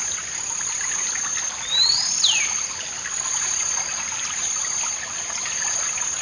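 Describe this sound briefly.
Tropical creek ambience.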